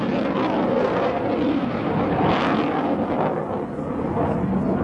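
Jet noise from a Panavia Tornado's twin afterburning turbofan engines as the jet manoeuvres overhead: a steady rushing noise that swells about halfway through and eases slightly toward the end.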